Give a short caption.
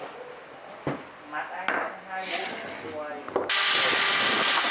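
Wood being handled.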